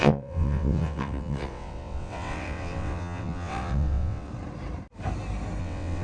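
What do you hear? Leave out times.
JCB 3DX backhoe loader diesel engines running and working their hydraulic arms while digging a pipeline trench and handling pipe, heard across several cuts.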